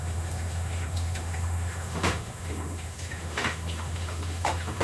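Four short, sharp clicks, the first and last the loudest, over a steady low hum.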